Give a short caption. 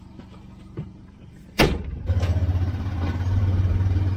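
A few light clicks and rattles from a John Deere Gator's cab.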